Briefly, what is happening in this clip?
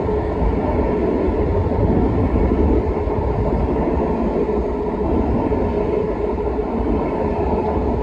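An LIRR M7 electric multiple-unit train passing close by on the track beside the platform.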